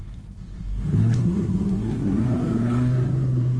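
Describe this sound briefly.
Small-block Chevy V8 in a 1977 Chevy C10, heard from inside the cab through Flowmaster Hushpower HP-2 mufflers while driving.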